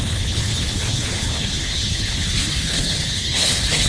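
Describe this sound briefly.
Outdoor ambience of a steady high insect drone over a low rumble.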